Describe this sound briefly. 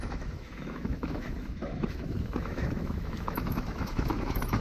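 Mountain bike riding fast down a dirt singletrack: knobby tyres rolling over dirt and roots, with the bike rattling and knocking irregularly over the bumps.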